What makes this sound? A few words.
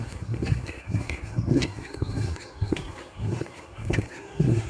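footsteps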